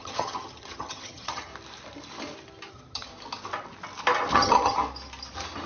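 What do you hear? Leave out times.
Ribbon rustling as hands thread and tie it around the top of a metal lantern.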